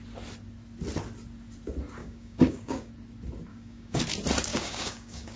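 Packaging of a boxed pair of binoculars being opened by hand: scattered crinkling and tearing of wrapping, with one sharper snap about halfway and a denser stretch of rustling near the end.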